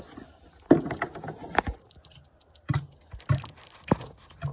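Handling noises at a four-wheeler's fuel tank while its cap is taken off to check the gas: a louder knock with a short scrape about half a second in, then a run of sharp clicks and knocks roughly every half second.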